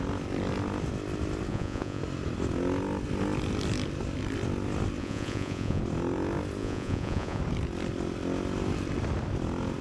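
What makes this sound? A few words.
motorcycle engine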